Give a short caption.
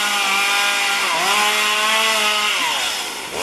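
Chainsaw running at high revs.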